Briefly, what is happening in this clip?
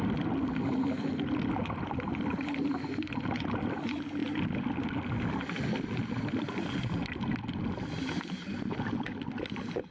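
Steady rushing and gurgling of water and bubbles heard through a submerged camera.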